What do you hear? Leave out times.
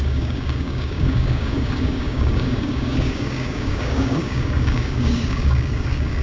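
Steady low rumble of wind buffeting the microphone and bicycle tyres rolling over a dirt trail, heard from a camera on a rider, with a few brief clicks and rattles from the bike.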